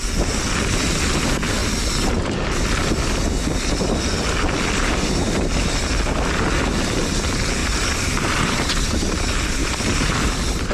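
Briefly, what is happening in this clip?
Wind buffeting the microphone of a camera riding along on a mountain bike descending a dirt singletrack, mixed with the steady rumble and rattle of the bike's tyres rolling over the trail.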